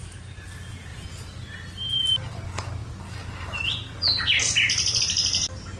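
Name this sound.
bird chirp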